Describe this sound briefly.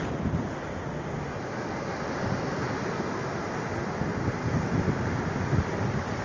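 Sea surf breaking and washing up the beach.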